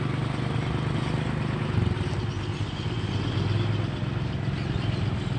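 Bedford truck's diesel engine running steadily as the truck drives slowly over rough ground, its note shifting slightly about one and a half seconds in.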